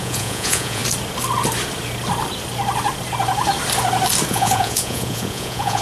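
Guinea pigs giving short, soft squeaks over and over, about two a second from one and a half seconds in, while they chew cucumber with faint crisp crunching clicks.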